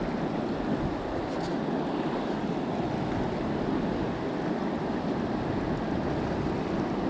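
River water rushing over rocks in a fast riffle, a steady, even rush with no let-up.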